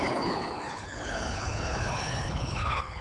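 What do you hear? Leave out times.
Porsche 99X Electric Formula E car's electric drivetrain whining over tyre and wind noise, its pitch sweeping up under acceleration and down as it slows, again and again. The sound breaks off and jumps abruptly several times.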